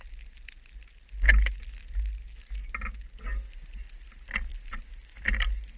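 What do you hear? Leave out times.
Blizzard wind gusting against a GoPro housing.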